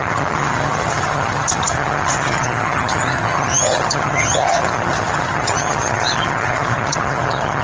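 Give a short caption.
A large group of guinea pigs feeding on the ground, with faint munching and rustling.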